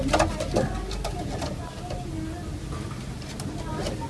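A Pakistani pigeon cooing softly, with a few sharp clicks in the first second and a half.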